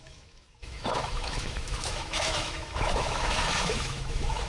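Pond water splashing, sloshing and streaming off a wet fishing net as it is hauled up out of the water by hand, starting about a second in and going on in repeated surges.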